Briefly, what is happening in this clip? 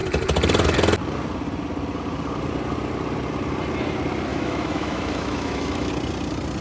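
150cc automatic ATV engine started and running loudly close up, with a rapid even firing beat.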